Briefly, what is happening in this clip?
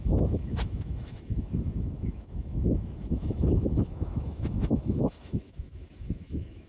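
Gusty wind rumbling on the microphone by a pond.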